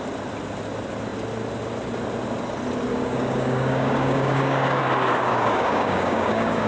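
A motor vehicle passing by, its engine and road noise swelling to a peak about four and a half seconds in and then fading away.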